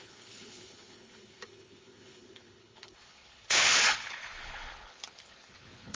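A single loud gunshot about four seconds in, lasting under half a second, with a short fading tail.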